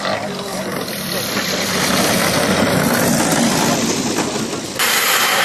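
RC model aircraft engine running in the background, a steady rushing noise that grows louder over the first few seconds. It jumps abruptly to a louder rush about five seconds in.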